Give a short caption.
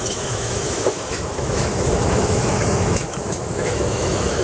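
Steam locomotive moving slowly along the platform.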